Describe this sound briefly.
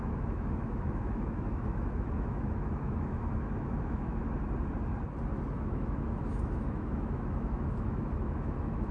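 Steady cabin noise of an Airbus A380 in cruise flight: an even, low rush of airflow and engines with a faint hum, broken only by a few faint light clicks.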